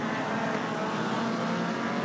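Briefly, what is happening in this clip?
A pack of touring race cars running through a corner together, many engine notes overlapping and rising and falling against each other.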